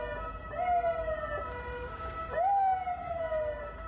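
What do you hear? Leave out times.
Police vehicle sirens.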